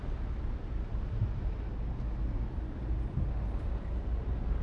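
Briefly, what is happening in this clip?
Street ambience of road traffic: a steady low rumble of cars going by.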